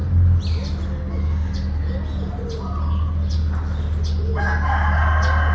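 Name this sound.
rooster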